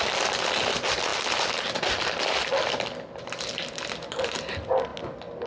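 Crinkling, rustling handling noise close to the microphone, dense for about the first three seconds, then thinning to scattered clicks and rustles.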